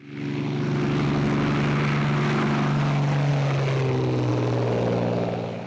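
A loud, steady engine-like drone with a low hum, fading in at the start and out near the end, with a tone that slides down in pitch midway.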